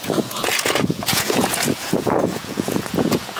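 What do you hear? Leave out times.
Close-up handling noise from a camera being knocked about and tumbling: rustling and scraping with irregular sharp knocks.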